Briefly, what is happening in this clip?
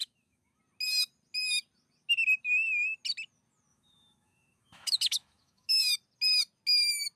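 Oriental magpie-robin singing loudly in quick phrases of varied whistles and trills, with two short pauses; the later phrases are runs of rapid, evenly repeated notes.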